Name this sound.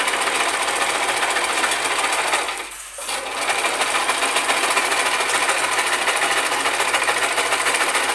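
sewing machine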